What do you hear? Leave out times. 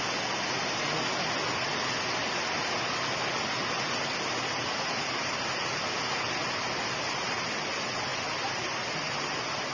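Steady rain falling on a road, puddles and fields.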